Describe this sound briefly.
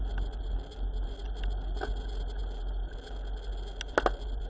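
Wind buffeting the microphone of a mountain bike coasting fast downhill, a steady deep rumble over the hiss and rattle of the bike on the road. A few sharp knocks come through.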